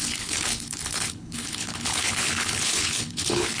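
Small plastic bags of diamond-painting drills, joined in a long strip, crinkling irregularly as they are handled, with a brief lull about one and a half seconds in.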